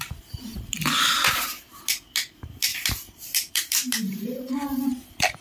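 Sharp plastic clicks and snaps from a black selfie stick being handled and unfolded, a quick run of them through the middle, with a short rustle about half a second in.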